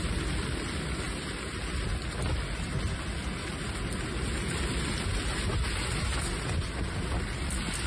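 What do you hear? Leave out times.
Rain on the fabric of a beach fishing shelter: a steady hiss with low rumbling and a few faint ticks.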